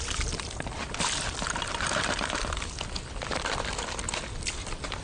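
Dry groundbait being shaken out of a fabric bait bag onto the water: the bag rustles and crinkles, and the crumbs hiss and patter as they land. The hiss is strongest about one to three seconds in.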